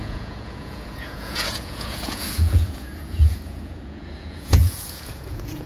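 Steady outdoor background rumble broken by three dull, loud low thumps in the second half, the last with a sharp click.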